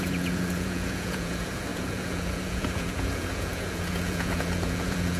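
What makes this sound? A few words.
motor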